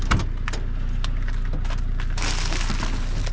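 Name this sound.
vehicle engine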